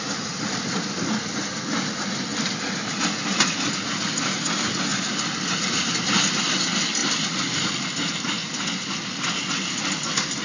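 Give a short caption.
Aebi TP450 transporter's diesel engine running under load as it hauls a loader wagon across a steep slope, with a steady clatter from the machinery.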